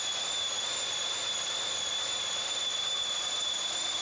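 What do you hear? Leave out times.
V-46-4 V12 tank diesel engine running steadily on a test stand, loud, with a steady high-pitched whine over the engine noise.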